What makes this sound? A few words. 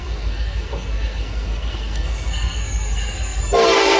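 train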